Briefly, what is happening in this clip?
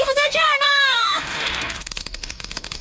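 A high voice calls out with falling pitch.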